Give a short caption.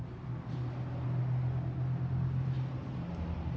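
A motor vehicle's engine running close by, with a deep steady hum.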